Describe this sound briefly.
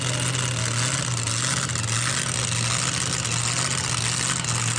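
Pulling tractor's engine running hard and steady under load, its pitch wavering.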